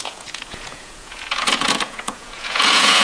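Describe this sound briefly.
Red plastic scoop digging into chicken-feed pellets in a plastic barrel, the pellets rustling and scraping in several bursts.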